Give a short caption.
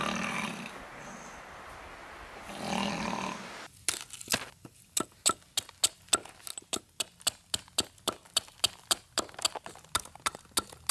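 Water sloshing as a wet hide is worked in a bucket.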